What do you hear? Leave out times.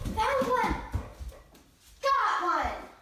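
A child's excited voice in two short outbursts.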